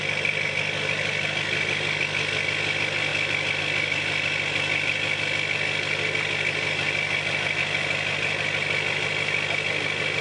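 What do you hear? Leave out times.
A Duramax 6.6-litre V8 turbodiesel cold start heard at its 5-inch MBRP exhaust tip.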